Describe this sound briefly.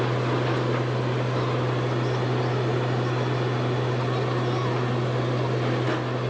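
Truck-mounted borewell drilling rig running with a steady, loud drone while it drills, flushing muddy water and rock cuttings up out of the borehole.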